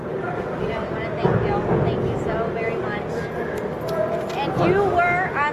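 People talking, with no words clear enough to pick out, over a steady background din.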